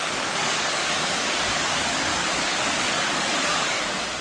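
Small waterfall cascading over rock steps into a rocky stream: a steady rush of water, easing a little near the end.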